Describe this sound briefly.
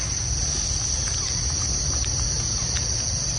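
Steady, high-pitched drone of insects calling in chorus, over a low rumble, with a few faint clicks.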